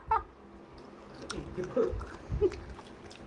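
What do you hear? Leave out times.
People chewing and biting food, with scattered faint clicks and small mouth noises.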